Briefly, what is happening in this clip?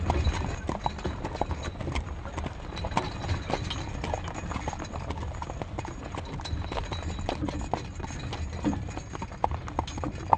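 Horse-drawn carriage on the move: a horse's hooves clip-clop steadily, with a low rumble underneath.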